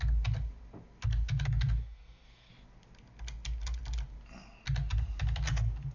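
Typing on a computer keyboard: uneven runs of key clicks with a heavy low thump under them, easing off briefly about two seconds in.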